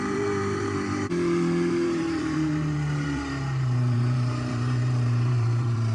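Simulated Ferrari 458 Italia engine sound from the XLR8 app played through a minivan's stereo speakers. The engine note drops suddenly about half a second in, slides lower, steps down once more, then holds steady at a low idle-like pitch.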